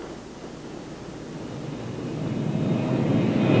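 Jet aircraft flying over in formation, their engine noise growing steadily louder as they approach.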